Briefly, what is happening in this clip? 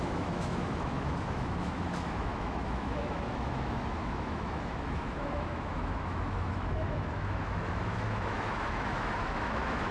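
Road traffic passing steadily.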